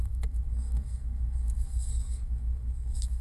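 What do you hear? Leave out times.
A steady low rumble, with faint scattered small clicks and light scrapes of a precision screwdriver and tiny screws as bracket screws are driven back into an iPhone 12.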